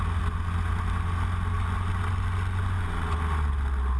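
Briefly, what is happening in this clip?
Go-kart engine running hard on track, heard loud from the onboard camera.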